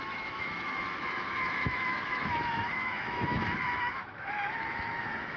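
Whine of an RC rock crawler's electric drive, the Hobbywing Fusion SE motor and its gearing, as the truck crawls slowly over rock, with a few dull knocks of the tyres and chassis against the stone. The whine cuts out briefly about four seconds in and comes back a little lower.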